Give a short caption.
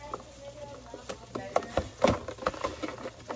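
A plastic food container being handled: a string of irregular plastic clicks and crinkles.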